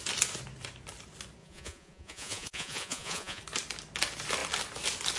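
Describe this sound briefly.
Plastic courier mailer bag crinkling and rustling as it is handled and cut open with scissors, in a run of irregular crackles and snips.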